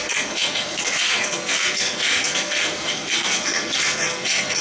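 Pepper mill grinding peppercorns as it is twisted back and forth, a rapid run of crunching grinds about three a second.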